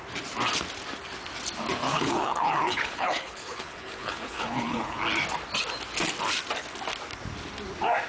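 A dog giving a few short, scattered barks and yips, with the sharpest ones about three, six and eight seconds in.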